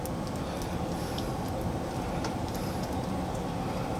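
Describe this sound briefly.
Steady low mechanical rumble, like an engine running, with a few faint light clicks over it.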